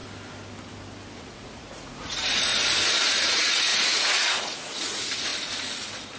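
Fabric curtain drawn open along its rail: a rasping slide of about two seconds, about one and a half seconds in, then a softer rustle that dies away.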